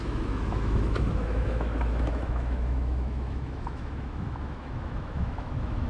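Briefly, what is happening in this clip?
Wind rumbling steadily on the microphone of a rider moving on an electric unicycle, with tyre noise on the asphalt path. A few light knocks are scattered through it.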